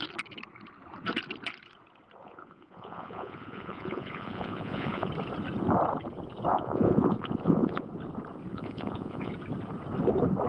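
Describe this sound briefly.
Water sloshing and gurgling heard underwater, muffled.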